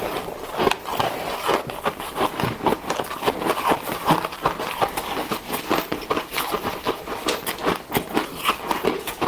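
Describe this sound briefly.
Close-miked crunching and chewing of shaved ice and blue-dyed ice chunks. Two eaters' tracks are layered into a dense, unbroken run of crisp crunches.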